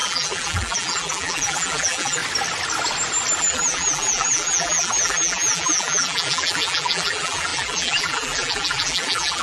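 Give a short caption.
Waterfall pouring steadily into a rock pool.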